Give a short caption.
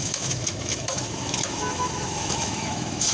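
Street ambience: a steady hum of traffic with a few sharp clicks scattered through it.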